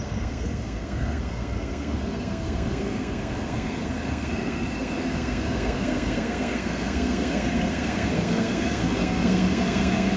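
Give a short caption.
Helicopter start-up on an Airbus H125 (AS350 B3e Esquilo): the Arriel 2D turboshaft spools up with a whine that climbs steadily in pitch while the main rotor picks up speed.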